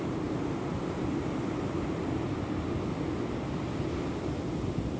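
Steady roar of surf breaking on a sandy beach, heavy in the low end, with wind rumbling on the microphone.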